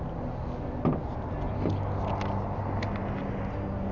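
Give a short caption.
A motor vehicle engine running steadily, with a few sharp clicks.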